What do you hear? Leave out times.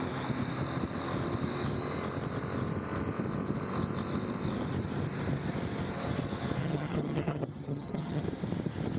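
Motorcycle engine running at road speed, its pitch drifting up and down with the throttle, under heavy wind rush on the microphone.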